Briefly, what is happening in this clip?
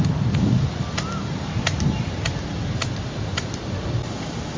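Outdoor ambience.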